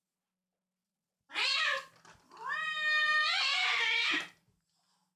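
A female cat yowling angrily at a male cat's mating advances, as if saying no. A short harsh cry about one and a half seconds in is followed by a longer drawn-out wail that rises, holds, and turns harsh before it stops.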